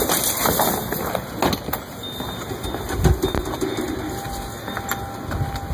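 Dog claws clicking and scrabbling on wooden deck boards, with two sharp knocks about one and three seconds in. Faint bird calls.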